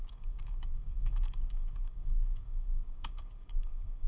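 Typing on a computer keyboard: a run of irregular key clicks, with one louder keystroke a little over three seconds in as the Enter key submits a terminal command. A steady low hum runs beneath.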